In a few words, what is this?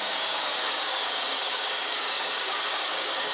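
band saw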